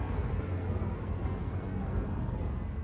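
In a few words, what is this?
ambient noise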